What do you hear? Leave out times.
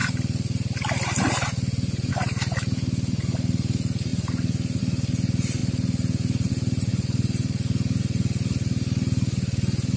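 A motor runs steadily with a low hum.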